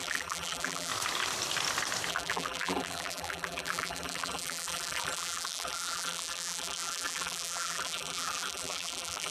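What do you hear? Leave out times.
Onion-and-chicken vada fritters deep-frying in a pan of hot oil.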